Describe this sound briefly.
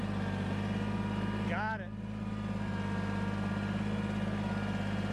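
Kubota BX23S sub-compact tractor's three-cylinder diesel running close by at steady high revs while its loader grapple works a large rock out of the ground.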